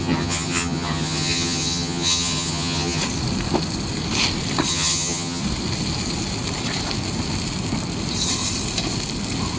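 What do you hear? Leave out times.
Meat sizzling on the grate of a portable charcoal grill, with frequent short crackles.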